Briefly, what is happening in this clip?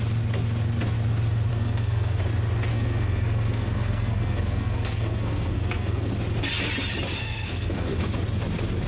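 Diesel locomotives of a CSX freight train running past close by, a steady deep engine rumble with the wheels on the rail.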